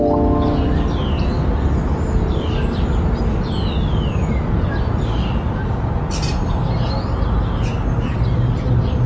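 Small birds chirping, with many short calls sliding down in pitch, over a steady background hiss. A chime-like struck note dies away at the start, and the sound cuts off suddenly near the end.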